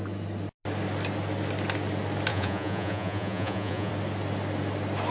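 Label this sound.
capsule filling machine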